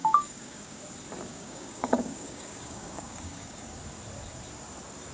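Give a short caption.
Steady high-pitched chorus of night insects.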